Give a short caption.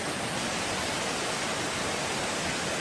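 Waterfall cascading down a rock face: a steady, dense rush of falling water.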